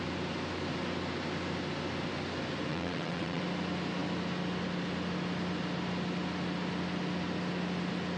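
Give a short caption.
Steady, loud engine-room drone of a ship's running auxiliary diesel engine and power pack, a constant hum with one steady tone. It is heard from inside the stopped main engine's open crankcase.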